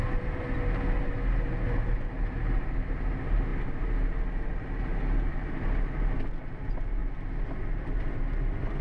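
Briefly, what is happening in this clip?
Massey Ferguson 6499 tractor's six-cylinder diesel engine running steadily, heard from inside the cab, with faint whines drifting slowly in pitch.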